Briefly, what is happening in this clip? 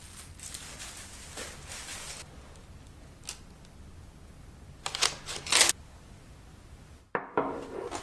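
Wooden rolling pin rolling over bubble wrap pressed onto soft dough.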